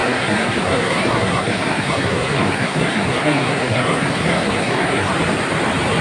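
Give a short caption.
Loud, steady rush of white water as a small cascade pours over boulders close by, with a tall waterfall behind.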